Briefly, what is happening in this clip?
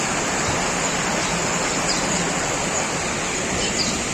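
Steady rush of river water flowing down a concrete channel.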